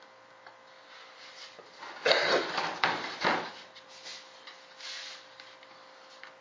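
A stiff sheet of rudder material handled and laid down on the workbench, scraping and rubbing loudly for about a second and a half about two seconds in, then a few lighter scrapes.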